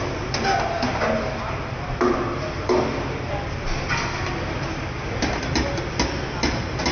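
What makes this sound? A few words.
metal can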